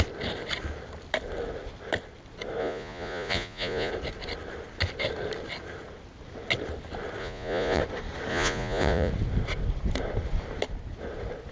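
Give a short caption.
Ice axe and cramponed boots striking into hard snow during a steep snow-gully climb.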